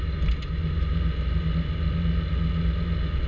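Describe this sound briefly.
Vespa GTS 300 ie scooter's single-cylinder four-stroke engine running steadily under way, with a heavy low rumble.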